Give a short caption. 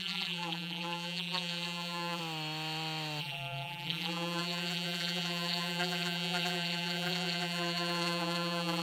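Gas chainsaw at full throttle cutting into a big dirt-covered stump low to the ground, its engine note sagging at moments as the chain bogs in the cut.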